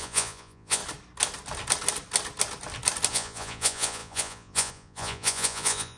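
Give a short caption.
A 1938 Corona Sterling manual portable typewriter being typed on.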